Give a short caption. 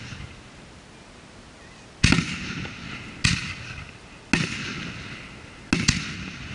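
Aerial firework shells going off in a steady sequence.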